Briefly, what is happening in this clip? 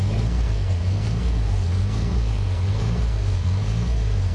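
Race car engine running, its revs rising and falling in a quick steady rhythm.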